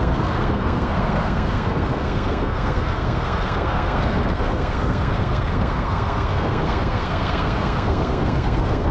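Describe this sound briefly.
Riding a Honda Innova 125 motorbike on the road: steady wind rush and road noise over the engine's running.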